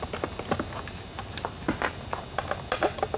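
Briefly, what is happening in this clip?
Hand screwdriver turning small screws out of an aluminium lighthead housing: faint, irregular clicks and short scrapes of the bit and screws, a few louder clicks among them.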